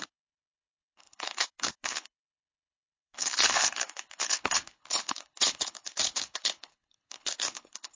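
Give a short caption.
Velcro hook-and-loop strap being slowly peeled off a wide Velcro strap: crunchy, crackling ripping.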